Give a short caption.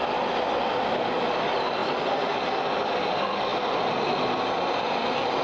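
Steady, unbroken mechanical running noise with a constant hum, level throughout.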